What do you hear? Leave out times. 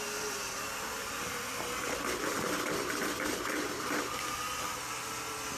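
Small wheeled robot's electric drive motors whining steadily as it drives, the pitch wavering slightly as it steers.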